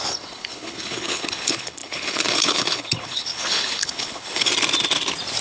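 Rustling and crinkling of a paper envelope and plastic bags being handled and opened, with a few small clicks, the sharpest about two and a half seconds in.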